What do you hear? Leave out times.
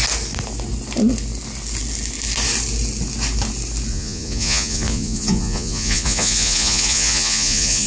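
Eggs frying in a nonstick frying pan on an electric stove.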